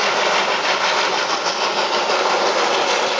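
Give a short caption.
Waldenburgerbahn steam locomotive No. 5 'Gedeon Thommen' (built 1902) approaching under steam: a loud, steady rush of rapid exhaust beats. Cars pass on the road beside the track.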